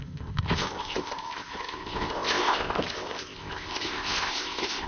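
Water splashing and lapping against a kayak hull, an irregular watery noise with small ticks, joined about a second in by a faint steady high whine.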